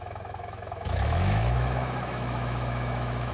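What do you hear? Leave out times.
Diesel tractor engine running.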